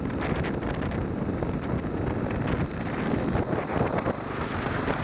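Single-cylinder Briggs & Stratton 5 hp lawnmower engine driving a homemade motorized bicycle under way, mixed with heavy wind noise on the microphone. The engine note settles into a steadier hum near the end.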